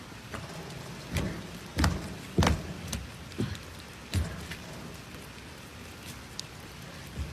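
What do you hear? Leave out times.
Steady rain falling on a wooden deck.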